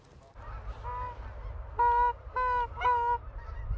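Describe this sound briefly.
Canada goose honking.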